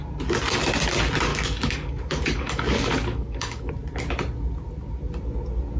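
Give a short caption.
Plastic snack packet crinkling as a hand rummages in it.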